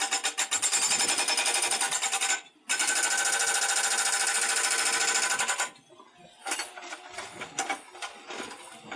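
Hydraulic breaker on a Kubota U50 mini excavator hammering concrete piles with rapid, even blows. It pauses briefly, resumes, then stops about six seconds in, after which only quieter, irregular knocking remains.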